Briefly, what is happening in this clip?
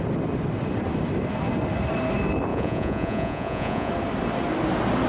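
Hong Kong double-decker tram running along street track: a steady rumble of wheels on rails.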